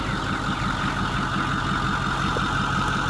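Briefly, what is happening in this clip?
2008 Ford F-350's 6.4L V8 diesel running, driving the hydraulics of a Kargo King roll-off hoist as the steel flat bed is raised.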